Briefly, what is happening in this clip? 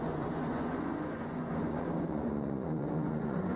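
Class 171 Turbostar diesel multiple unit pulling away from a station.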